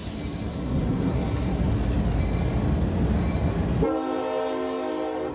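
Train running past with a steady rumble; about three and a half seconds in, a locomotive air horn sounds several tones at once for nearly two seconds, then cuts off suddenly.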